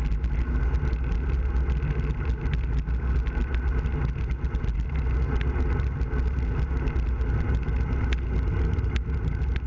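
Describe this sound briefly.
Loud, steady wind rumble buffeting the microphone of a camera mounted on a bicycle speeding downhill.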